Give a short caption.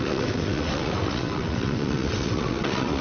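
Freight train cars rolling past at close range: a steady rumble of steel wheels on rail, with irregular clicks over the rail joints.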